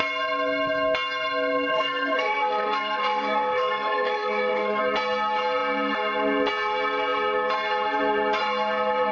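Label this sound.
church bell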